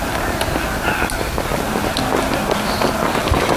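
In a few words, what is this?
footsteps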